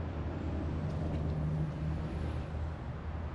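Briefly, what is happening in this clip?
Road traffic going by.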